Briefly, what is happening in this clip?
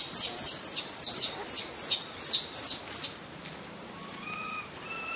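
Outdoor tree ambience: a steady high insect drone.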